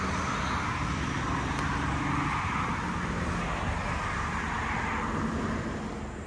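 Road traffic: the steady tyre and engine noise of cars passing on a road, easing off about five and a half seconds in.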